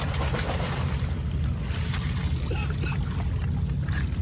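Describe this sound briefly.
Seawater trickling and splashing off a hanging line of farmed oysters as it is pulled up out of the water.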